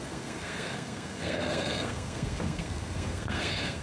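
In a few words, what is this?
breathing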